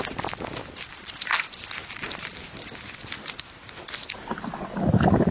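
Snow crunching and light clicks of hands working in an enamel pot, then a short muffled rush about four and a half seconds in as the pot's rinse water is tipped out onto the snow.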